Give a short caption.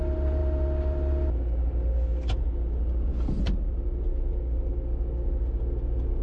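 Bobcat skid steer's diesel engine running.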